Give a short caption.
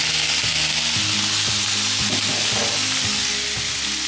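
Pieces of raw chicken breast sizzling in hot oil in a frying pan.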